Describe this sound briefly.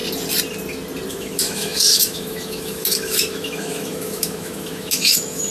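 A metal spoon clinking and scraping against a plastic mixing bowl and a cream cheese tub as cream cheese is spooned into whipped double cream: scattered light taps and clinks.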